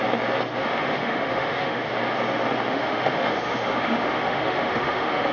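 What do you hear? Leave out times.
Steady shortwave static hiss from a JRC NRD-545 DSP receiver in AM mode as its tuning knob is turned up through the 13 MHz (22-metre) band, with no station coming through.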